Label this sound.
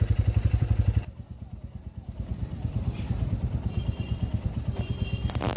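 motorcycle engine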